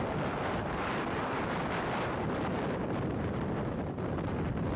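Strong wind from a nearby tornado buffeting the microphone, a loud, steady rush of noise.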